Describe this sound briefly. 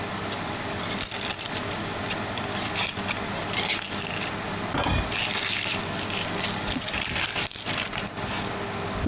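Dry onion skin crackling and rustling as it is peeled off by hand, in irregular short crackles.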